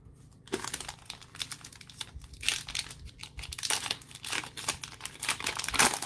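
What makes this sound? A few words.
booster pack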